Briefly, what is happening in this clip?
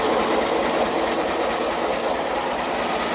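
1944 Zettelmeyer road roller's Deutz diesel engine running with a steady rapid beat of firing strokes.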